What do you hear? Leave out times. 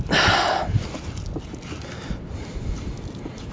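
Steel trowel spreading and scraping wet refractory cement against the inside of a metal gas grill base.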